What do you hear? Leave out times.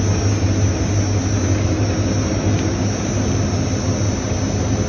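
Direct warping machine running at about 850 metres a minute, winding a sheet of yarn onto its beam: a steady machine drone with a low hum and a constant high whine.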